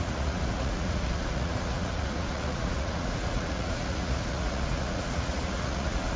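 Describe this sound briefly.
The Zambezi River plunging over Victoria Falls into the gorge.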